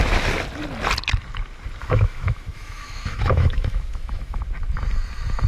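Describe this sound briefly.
Breaking surf washing over a camera held at the water surface.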